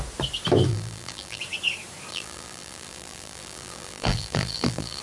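Sharp knocks as a small toy ball is thrown in and bounces across the floor, with a light high rattle as it rolls to a stop. About three and a half seconds in, three quick knocks follow.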